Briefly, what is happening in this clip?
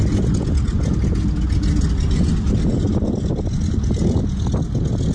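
Wind buffeting the microphone in a steady, loud rumble, with an engine drone beneath it.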